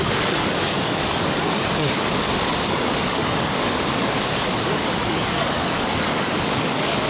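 Fast river water rushing steadily, with splashing at the very start as a hooked salmon thrashes at the landing net in the shallows.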